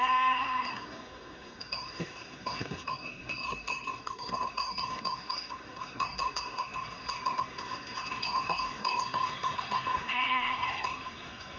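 Sheep bleating: one long bleat at the start and another about nine and a half seconds in, with a fainter one just before it. In between, a small bell clinks in quick, uneven strokes.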